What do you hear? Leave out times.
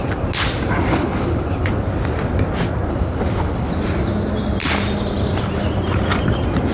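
Dry twigs and sticks snapping sharply as they are broken by hand for kindling.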